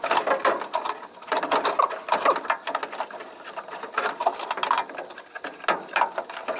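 Handling noise from fitting a Fasco A170 replacement draft inducer blower into a gas furnace. Irregular clicks, knocks and scrapes of its plastic housing against the mounting and vent pipe, with short rubbing squeaks.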